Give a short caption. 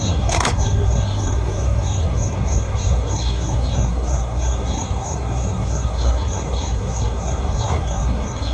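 Insects chirping in a steady, even pulse over a low, steady rumble.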